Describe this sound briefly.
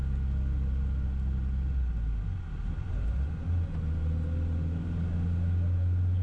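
Car engine and road noise heard from inside a moving car.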